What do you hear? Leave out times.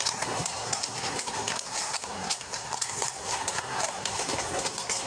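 Hooves of a team of carriage horses clip-clopping on stone paving as they pass close by: many quick, irregular strikes, over the rolling rumble of the carriage wheels.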